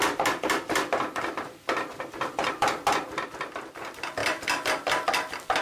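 A flat dosa spatula pressed down hard and repeatedly on shredded parotta and egg in a nonstick frying pan, chopping it into small pieces for kothu parotta: rapid knocks against the pan, about five a second, with a brief pause about one and a half seconds in.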